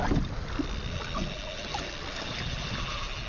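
Sea water lapping and splashing against a kayak's plastic hull, with wind on the microphone and a faint, steady high whine through the second half.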